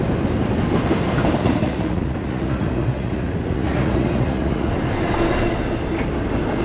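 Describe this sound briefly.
Double-stack intermodal container train's well cars rolling past: a loud, steady rumble of steel wheels on rail, with a recurring clickety-clack and a steady hum underneath.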